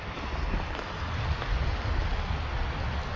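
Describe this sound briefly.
Steady rain with wind rumbling on the microphone.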